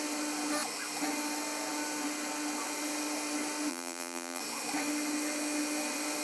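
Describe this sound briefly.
New Hermes Vanguard 4000 engraving machine running a job, engraving anodized aluminum with a spinning diamond drag bit. Its motors give a steady hum that swells and dips slightly as the head moves.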